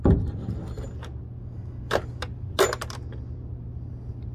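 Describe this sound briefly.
Repeated hard axe blows smashing an old appliance.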